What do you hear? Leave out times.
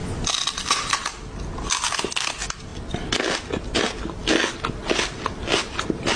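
Crunchy food being chewed close to the microphone.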